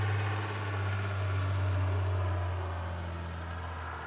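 1994 Dodge Ram's 12-valve Cummins 5.9 L inline-six turbo-diesel running as the pickup drives slowly through deep snow: a steady low diesel hum that grows quieter near the end.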